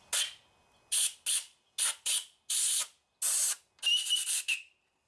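Compressed air blown in about eight short hissing blasts into the bolt holes of a Tecumseh lawnmower engine cover, clearing out debris. The last blast, near the end, is the longest and has a thin whistle.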